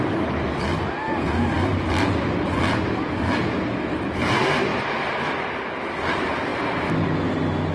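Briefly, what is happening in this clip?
Monster truck's supercharged V8 engine revving up and down repeatedly as the truck drives and jumps on a dirt arena track, with an echoing stadium sound.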